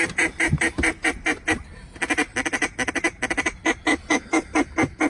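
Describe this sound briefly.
Hand-blown mallard duck call sounding a fast comeback call.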